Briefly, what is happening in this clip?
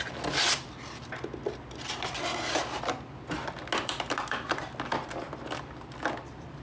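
Hands handling a foam model airplane in polystyrene packaging and plastic wrap: irregular rustling and crinkling of the plastic, with sharp clicks and taps and scissors cutting the wrap.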